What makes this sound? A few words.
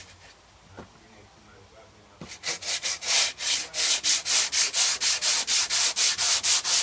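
sandpaper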